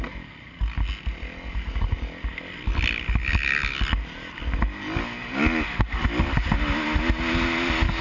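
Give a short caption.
Motocross dirt bike engine running at low speed, blipped up in pitch a few times, with wind buffeting the helmet-mounted microphone.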